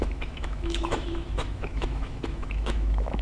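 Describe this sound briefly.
Close-miked chewing of crispy fried bánh khọt, with many sharp crunches and wet mouth sounds throughout.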